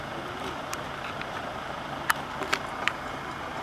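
Steady low hum of idling emergency-vehicle engines, with four sharp clicks, the loudest about halfway through, and faint voices in the background.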